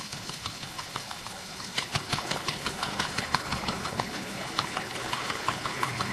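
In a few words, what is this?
ink applicator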